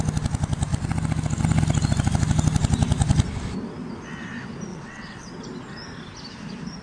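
Royal Enfield motorcycle's single-cylinder engine running with a fast, even thump, growing a little louder, then cutting off abruptly about three seconds in as the bike is switched off. Faint outdoor background with a few bird chirps follows.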